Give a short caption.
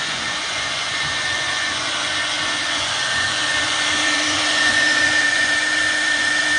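CIMTECH 1325R CNC wood router's spindle running with a steady high whine as its cutter carves a log turning on the rotary axis.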